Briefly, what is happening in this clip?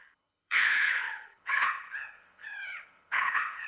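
Pelican calling: a run of about six hoarse, noisy calls.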